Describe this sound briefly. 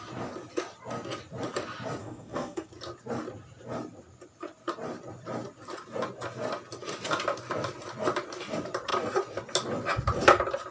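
Irregular plastic clicks, rattles and scrapes as a Bluetooth MP3 decoder module is pushed and seated into the cutout of a plastic speaker housing.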